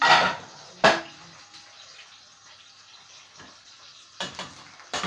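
Kitchen dishes and pots being handled on a counter: a short clatter, then a sharp knock about a second in, quiet, and a run of rattling and clicking near the end.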